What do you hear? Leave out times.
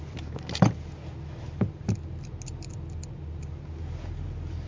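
Small metal clicks and ticks of a screw and screwdriver being worked into the housing of a KABA 3000-series push-button lock.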